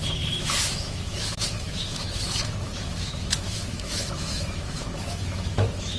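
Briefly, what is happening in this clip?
Hand mixing flour and water into bread dough in a stainless steel bowl: faint rubbing and scraping against the metal, with a few light knocks, over a low steady hum.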